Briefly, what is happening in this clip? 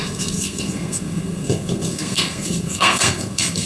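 Light clicks and taps of hand work as a foam sponge brush blots paint onto the edges of a bundle of thin wooden shutter pieces held together in the hand.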